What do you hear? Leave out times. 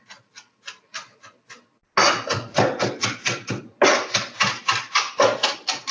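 Knife rapidly chopping fresh parsley on a cutting board, mincing it fine.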